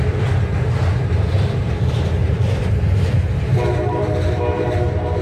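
Freight train of flatcars loaded with welded rail rolling past, with a steady wheel rumble and repeated clacking over the rail joints. About three and a half seconds in, a train horn sounds a chord for a second and a half.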